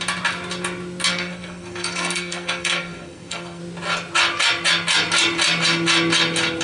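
Ratchet wrench clicking as it tightens a nut onto a carriage bolt: scattered clicks at first, then a quick even run of about five clicks a second over the last few seconds.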